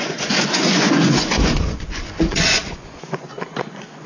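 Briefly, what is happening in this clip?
Scattered knocks, clicks and clatter of photo studio equipment being taken down and moved: a studio flash head unclipped from its stand, a large white box carried, an aluminium rack handled.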